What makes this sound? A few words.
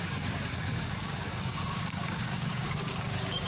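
ambient rumble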